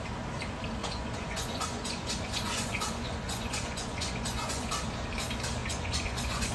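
Brewed coffee dripping from a Kalita Wave dripper into a glass server as the brew drains through: many small, irregular drips, several a second.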